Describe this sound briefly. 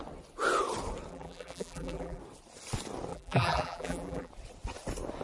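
Snowshoe footsteps crunching through deep snow in uneven steps, with a couple of audible breaths.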